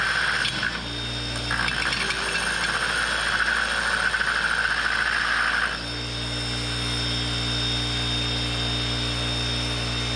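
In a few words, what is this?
bench grinder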